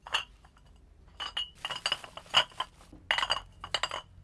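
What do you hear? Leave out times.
Empty glass bottles clinking and knocking against each other as they are put into a sack, in irregular clusters of clinks with short pauses between them.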